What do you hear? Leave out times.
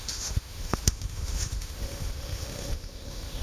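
French bulldog snuffling and snorting through its nose, its snout pushed into the soil as it digs at a vole hole, with sharp sniffs now and then.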